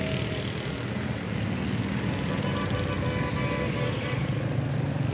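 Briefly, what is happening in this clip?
Motorcycle and car engines running in a slow-moving road procession.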